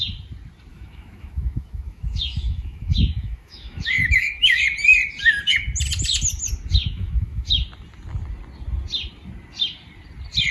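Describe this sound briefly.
Eurasian blackbird singing.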